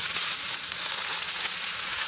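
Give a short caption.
Whole fish frying in a pan over a campfire: a steady sizzle laced with fine crackles.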